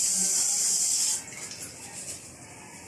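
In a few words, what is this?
water tap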